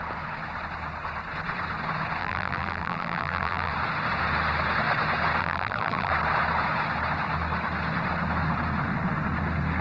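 Fairey Rotodyne compound gyroplane flying low overhead: a steady, noisy engine and rotor sound that grows louder as it approaches, over a low hum that pulses on and off.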